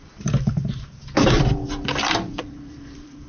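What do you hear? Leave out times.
A few thunks and clunks from vacuum hoses, fittings and engine-bay parts being handled and pulled loose, with no engine running.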